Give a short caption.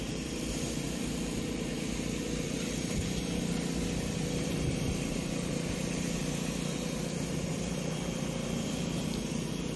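Hydraulic excavator's diesel engine running steadily at idle.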